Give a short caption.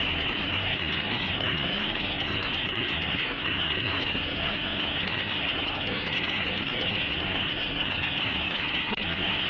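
Steady loud rushing of a large mountain river's white-water rapids below a bridge, an unbroken roar with a hissy edge.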